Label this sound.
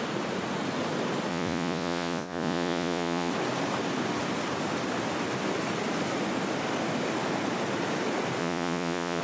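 flowing water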